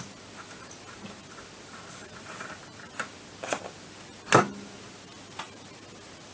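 Scattered light metal clicks and knocks from the clutch parts of a scooter's belt transmission being handled and fitted. The loudest comes about four and a half seconds in: a sharp metallic clank with a short ring.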